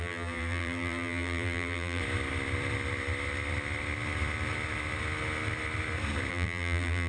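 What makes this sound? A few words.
motorcycle engine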